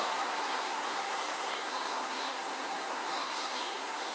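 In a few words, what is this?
birds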